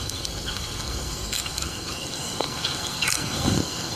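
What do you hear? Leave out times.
Steady chirring of insects in a forest ambience.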